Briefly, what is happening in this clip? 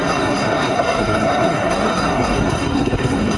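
A consist of five diesel-electric freight locomotives passing at speed: engines and steel wheels on rail make a steady rumble.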